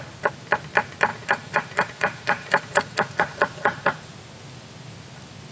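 Chef's knife slicing garlic cloves on a wooden cutting board: a steady run of sharp taps of the blade on the wood, about four a second, stopping about three and a half seconds in.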